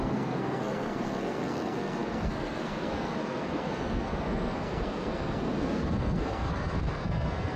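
Fast river current rushing steadily around the wader, with wind buffeting the microphone in low gusts that grow stronger in the second half.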